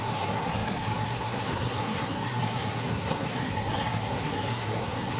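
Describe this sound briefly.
Thick Schezwan chilli sauce simmering and sizzling in a nonstick frying pan over a lit gas burner, a steady even hiss, with a steady tone running under it.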